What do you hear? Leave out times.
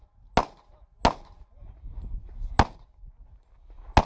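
Handgun shots fired in a USPSA practical pistol stage: seven sharp shots.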